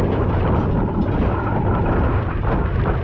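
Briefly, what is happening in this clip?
Large farm tractor's diesel engine running steadily while towing an air drill and cart.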